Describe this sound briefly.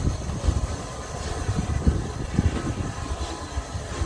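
Steam hissing over the rumble and irregular clicks of a steam train's carriage moving slowly over the rails.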